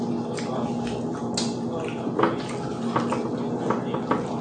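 Crispy fried chicken being pulled apart and bitten, giving several short, sharp crunches and crackles of the fried crust over a faint steady hum.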